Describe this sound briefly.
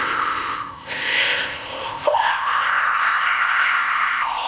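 High-pitched shouted kung-fu fighting cries: two short yells.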